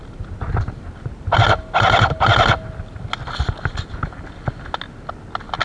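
Airsoft rifle firing three short bursts in quick succession about one and a half seconds in. Afterwards come light clicks and rustling as the player moves through the undergrowth.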